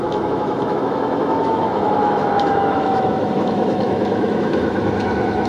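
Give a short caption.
Model Class 59 locomotive's DCC sound decoder playing the diesel engine running, with a steady whine.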